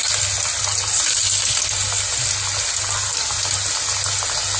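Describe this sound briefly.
Chicken 65 pieces deep-frying in hot oil in a steel kadai: a steady sizzle with many small crackling pops.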